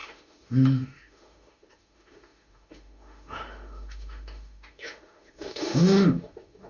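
Two people eating black-bean-sauce noodles: wet slurping and chewing, with a short voiced murmur about a second in and a loud slurp mixed with a voiced sound around six seconds in.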